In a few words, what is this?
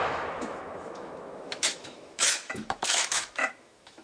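rifle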